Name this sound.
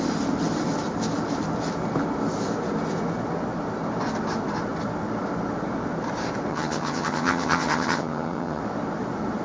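paintbrush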